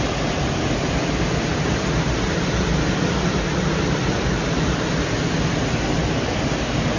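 Steady rush of a small mountain waterfall pouring into a rocky pool, with stream water running over stones in the shallows.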